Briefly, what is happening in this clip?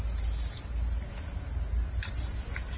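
Insects trilling steadily at one high pitch, with a few sharp clicks and a low rumble in the background.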